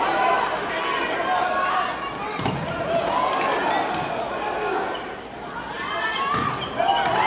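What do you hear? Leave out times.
Volleyball hits during a rally.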